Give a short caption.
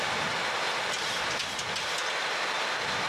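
Steady rushing noise on the flight deck of a Boeing 737 in flight.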